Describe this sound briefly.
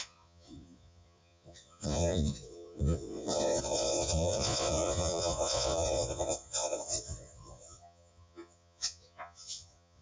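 Whiteboard being wiped clean with a duster or cloth.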